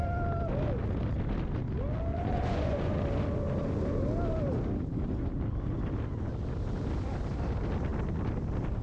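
Heavy wind rush on the microphone as a B&M dive coaster train runs at speed, with riders' long yells near the start and again from about one and a half to four and a half seconds in.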